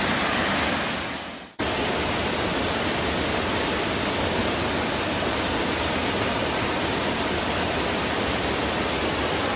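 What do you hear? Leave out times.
Steady rushing of water cascading down Indian Creek Falls over sloping rock.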